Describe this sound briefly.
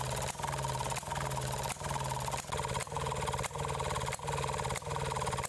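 1929 Maytag Model 92 single-cylinder two-stroke engine running unloaded with a regular popping exhaust beat that speeds up over the run.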